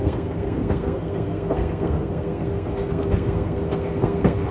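EMU suburban local train running, heard from its open doorway: a steady hum, with the wheels clacking sharply over rail joints a few times.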